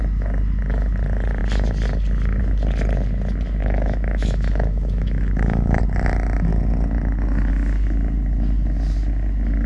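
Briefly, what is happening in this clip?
Kitten purring steadily close to the microphone, with scattered light clicks and crackles.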